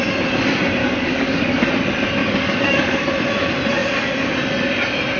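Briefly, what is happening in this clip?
Double-stack container freight train rolling past: a steady run of wheels on rail with a clickety-clack and a steady squealing whine from the wheels over it.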